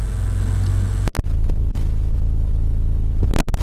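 A steady low rumble, with a sharp click about a second in and a few more near the end.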